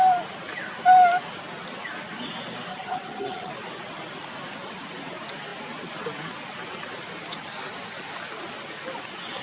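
Outdoor forest ambience: a steady high-pitched insect drone, with two short, clear calls about a second apart near the start from an unseen animal.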